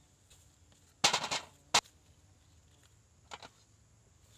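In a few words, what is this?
digging tool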